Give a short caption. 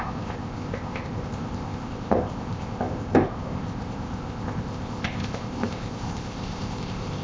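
Diced red onion sizzling steadily in hot oil in a frying pan.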